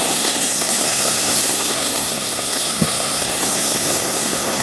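Bacon frying on a hot stainless-steel plancha: a steady, even sizzle.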